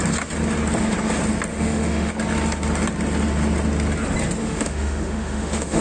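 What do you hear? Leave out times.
Tracked hydraulic excavator's engine running steadily while its demolition grab crushes and tears apart a shack of wooden boards and corrugated sheet metal, with repeated irregular cracking, crunching and scraping of wood and metal as debris drops into a steel skip container.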